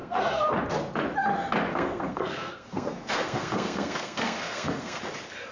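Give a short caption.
Brown paper bag crinkling as it is handled, with items set down on a table in scattered knocks and thumps.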